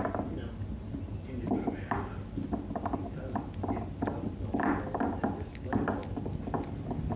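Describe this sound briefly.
A papillon dog gnawing on a hard chew.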